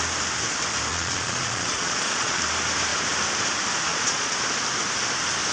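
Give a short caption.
Heavy tropical downpour: a steady hiss of rain pouring onto the road and surroundings.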